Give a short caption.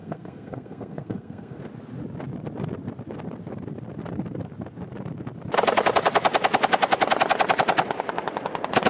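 Fast boat running with rushing water and wind noise.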